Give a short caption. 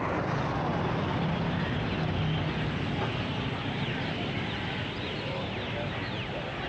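Many birds chirping and chattering over a steady low hum of city traffic.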